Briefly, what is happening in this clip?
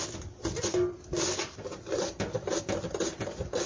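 Cabbage being shredded on a plastic mandoline slicer over a stainless steel bowl.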